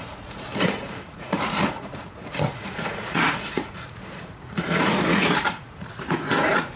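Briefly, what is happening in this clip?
Utility knife slitting reinforced packing tape along the seam of a cardboard box: irregular scratchy cutting strokes and cardboard handling.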